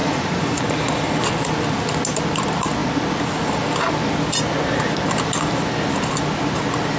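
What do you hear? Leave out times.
Thin steel oil-ring rails and expander clicking and scraping against a Continental F245 piston as the three-piece oil ring is worked into its groove by hand: scattered small clicks and ticks over a faint steady hum.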